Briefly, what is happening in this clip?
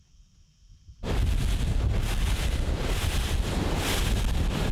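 Wind buffeting the microphone and rushing noise of a bass boat running fast over the water.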